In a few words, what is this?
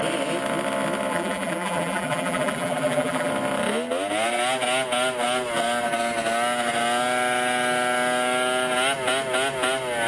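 snowmobile engine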